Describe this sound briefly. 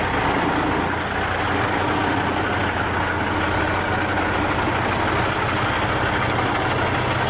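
Kenworth semi truck's diesel engine running steadily at low revs while the tractor-trailer backs into a loading dock.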